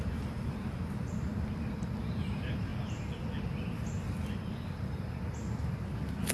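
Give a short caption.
Outdoor ambience.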